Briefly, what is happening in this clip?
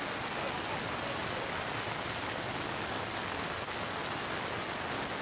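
Heavy rain falling steadily in a continuous downpour.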